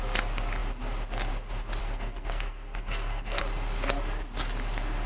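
Crumbly clay crushed between fingers close to the microphone: irregular sharp crackling crunches, about three a second, over a steady low hum.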